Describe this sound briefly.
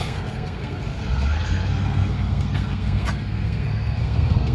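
A truck's engine driving past on a nearby street.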